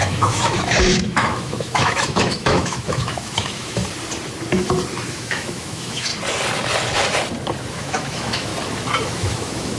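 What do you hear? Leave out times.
A recorded 911 phone call played back over courtroom speakers.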